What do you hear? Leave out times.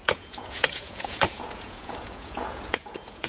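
Hatchet chopping into a wooden stick held against a tree stump.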